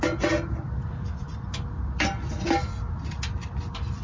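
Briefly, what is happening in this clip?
Stainless steel camp stove parts and a metal tray clinking and knocking as they are handled and set down, in irregular sharp clinks, over a low steady rumble.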